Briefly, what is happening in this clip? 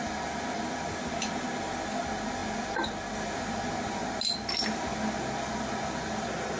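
A steady hum of kitchen background noise, with about five sharp clicks and taps from plastic sauce bottles and their caps being handled over a plate as tomato sauce is poured out.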